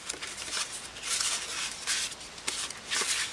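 Stiff paper cards being slid out of their pack and fanned through by hand: several soft rustles and brushes of cardstock.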